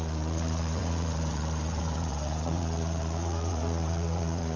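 Single-engine propeller airplane's engine running loud and steady at full power during the takeoff roll, with the propeller's drone.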